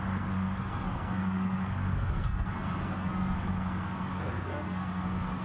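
A car engine idling steadily with an even, low hum, and voices faint in the background.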